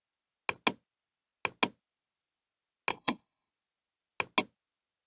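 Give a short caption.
Computer mouse clicks.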